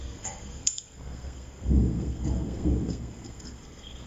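Ballpoint pen drawing on paper: faint scratchy strokes and light clicks, with one sharper click about a second in. From about two to three seconds in comes a louder low rumble of the hand and paper moving on the desk.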